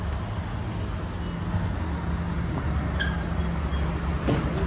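Steady low rumble of a motor vehicle engine running, with a few light clicks near the end.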